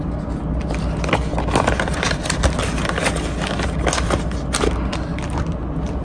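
Crinkles and sharp little clicks of clear plastic zipper pouches in a ring binder being handled as one is opened and a paper bill is slipped inside.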